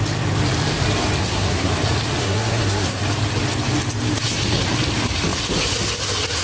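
Onions and ginger-garlic paste sizzling in hot oil in a steel pot, with a slotted spoon stirring and scraping, over a steady low hum.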